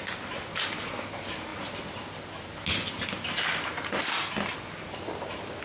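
Baking paper rustling and crinkling in a few short bursts, with one soft knock about two and a half seconds in, as yeast dough is rolled up on it by hand.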